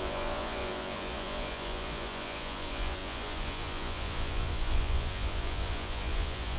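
Steady high-pitched trill of crickets over a low rumble that grows louder and uneven from about four and a half seconds in.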